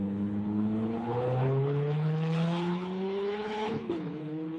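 Ferrari 430 Scuderia's V8 accelerating hard away, its pitch rising for about three seconds before dropping at an upshift about four seconds in.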